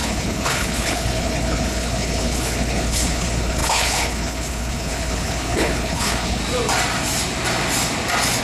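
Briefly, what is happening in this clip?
Commercial kitchen sound: a steady low hum of ventilation with a faint steady tone.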